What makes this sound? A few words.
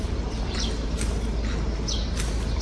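birds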